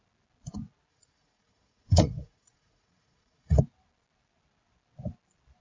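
Four faint single clicks of a computer key or mouse button, about a second and a half apart, each one stepping the screen on to the next word.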